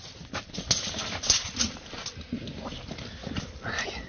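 Irregular scuffs and knocks as a sheep is held and handled, its hooves shuffling on the packed-earth floor of the pen.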